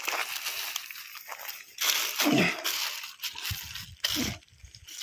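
Rustling and crinkling of a plastic sheet and nylon fishing net being handled as caught snakehead fish are worked out of the mesh, with a few dull thumps in the middle.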